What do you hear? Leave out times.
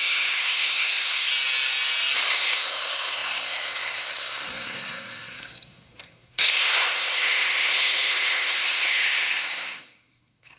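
Handheld angle grinder grinding on a steel truck frame in several long runs, its whine falling away each time the trigger is released.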